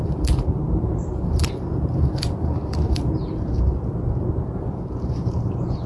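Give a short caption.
Chipmunk handling and biting into in-shell peanuts.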